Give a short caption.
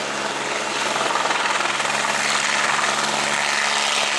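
Helibrás AS-350 B3 Esquilo helicopter running loud and close, a steady turbine whine with rotor noise.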